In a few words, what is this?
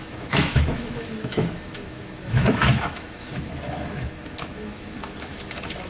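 tray sealer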